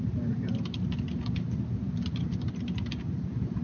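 A quick run of keystrokes on a computer keyboard, starting just under a second in and stopping a little after three seconds, over a steady low hum.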